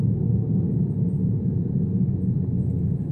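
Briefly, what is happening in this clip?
Steady low rumble of a car driving, heard from inside the cabin: engine and tyre noise on the road, with a few faint clicks.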